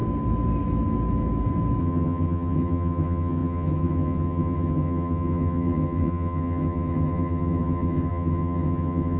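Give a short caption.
Airbus A321neo cabin noise during the climb, heard beside the engine: the CFM LEAP-1A turbofan's steady rumble and rush at climb power, with a clear, steady high whine on top.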